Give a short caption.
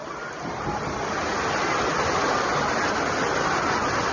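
Kayak paddles splashing and churning the water of an indoor pool hall during a canoe polo game, a steady dense wash of water noise.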